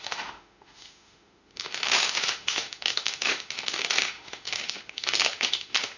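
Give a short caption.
Crinkling of blind-box packaging being handled and unwrapped, in several bursts separated by short pauses.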